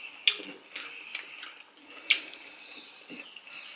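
A person chewing oxtail meat off the bone, heard close up as faint chewing with a handful of sharp wet mouth clicks and lip smacks, the loudest about halfway through.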